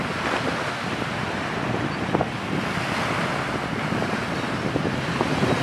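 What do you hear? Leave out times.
Sea water splashing and wind on the microphone as a flock of gulls and sea lions feed at the surface on spawning herring.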